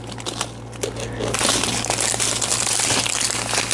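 Clear plastic zip-top bag full of small packets of diamond painting drills crinkling as it is handled and turned over. The crinkling grows louder about one and a half seconds in and fades near the end.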